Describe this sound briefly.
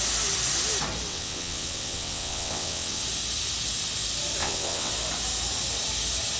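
JNR 8620-class steam locomotive hissing steam.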